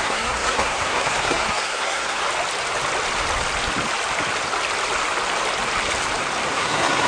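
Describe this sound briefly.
Swollen, ice-jammed river in spring flood rushing past ice slabs and under a bridge: a steady rushing of water.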